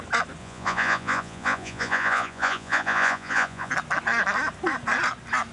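A flock of white domestic ducks quacking loudly, many harsh quacks a second overlapping without a break, as they crowd round people to be fed.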